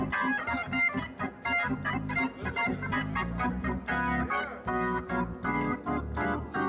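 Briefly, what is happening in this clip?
Hammond organ played live with quick, crisply attacked chords and runs over sustained bass.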